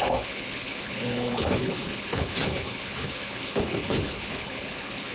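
A sharp knock at the start, then several lighter knocks and bumps as a small wooden wall decoration is handled and hung back on the wall.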